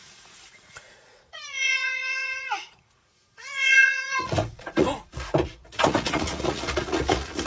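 A domestic cat meowing: one long meow about one and a half seconds in and a shorter one about three and a half seconds in, each holding one pitch and dropping at the end. Loud rustling and knocking follow for the rest.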